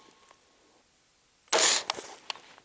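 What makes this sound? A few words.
rifle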